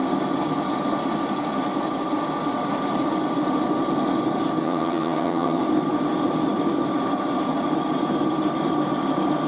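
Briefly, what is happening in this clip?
Metal lathe running steadily while a parting tool cuts into a spinning metal bar lubricated with dripped cutting oil, a constant motor drone with a steady high whine over it.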